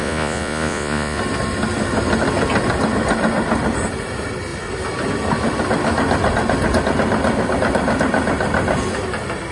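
Komatsu PC170LC-10 excavator's diesel engine running under load, with its steel tracks clanking and clattering as the machine turns in place on dirt.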